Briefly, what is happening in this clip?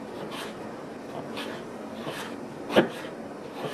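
Kitchen knife slicing a cucumber on a cutting board.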